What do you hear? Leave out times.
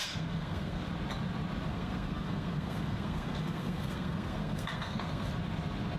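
Steady low rumble of professional kitchen equipment, with a few light metallic clinks and knocks of pots and utensils scattered through it.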